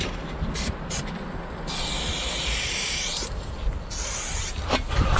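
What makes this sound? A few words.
spray can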